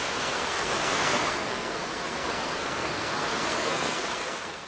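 Churning wake of a cruise ship: a steady rushing of foaming water that swells about a second in and again near the end, then eases.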